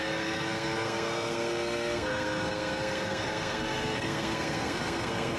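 Honda CBR1000RR's inline-four engine at full throttle near top speed, heard from the rider's seat with wind rush, its pitch climbing steadily. About one and a half seconds in it drops suddenly for an upshift from fourth to fifth, then climbs again.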